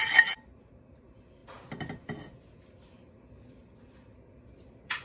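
Wooden chopsticks stirring and scraping in a metal saucepan, stopping under half a second in. After that only a faint low background remains, with a few soft knocks about one and a half seconds in and a sharp click near the end.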